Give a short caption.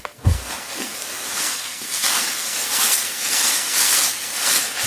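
Handling noise from the recording camera as it is moved about.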